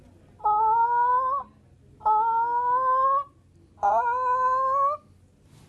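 A woman's imitation of a wild turkey call, blown into her cupped hands: three long hooting notes of about a second each, every one rising slightly in pitch.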